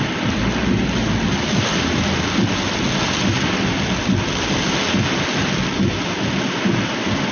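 Heavy rain pelting the roof and windshield of a vehicle, heard from inside the cab as a steady, dense patter with a low rumble beneath it.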